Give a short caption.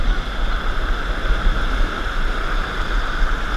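River whitewater rushing steadily past a raft, with a low rumble of wind on the microphone.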